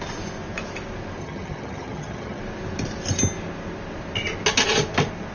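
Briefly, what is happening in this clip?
Metal spatula and fork clinking and scraping as a cooked waffle is lifted out of an electric waffle maker. There are a few light clicks.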